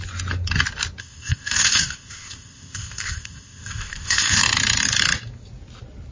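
Tombow tape pen run along paper to lay down adhesive in two strokes, a short one about one and a half seconds in and a longer one of about a second past the middle. Light handling and rustling of the paper in between.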